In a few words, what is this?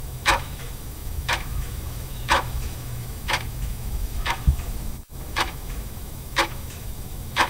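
clock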